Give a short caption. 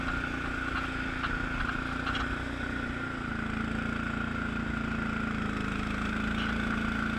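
Allis-Chalmers HB-112 garden tractor engine running steadily while the tractor drives a 48-inch Sweepster rotary broom through snow, with a steady high whine over it and scattered clicks and knocks. The engine note sags briefly and recovers several times as it takes load.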